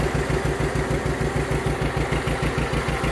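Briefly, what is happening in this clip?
1957 John Deere 720 two-cylinder tractor engine idling steadily, with an even, regular beat.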